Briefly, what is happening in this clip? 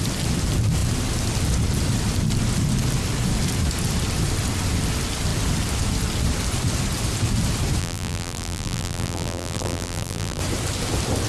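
Steady rain falling, with low rolling thunder swelling up a few times.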